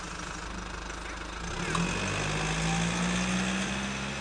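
A vehicle engine running steadily, its pitch rising a little about two seconds in and then holding.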